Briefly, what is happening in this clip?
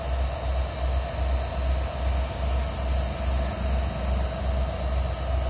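Twin WDG4 diesel-electric locomotives with EMD 16-cylinder two-stroke engines working under load as they accelerate a goods train.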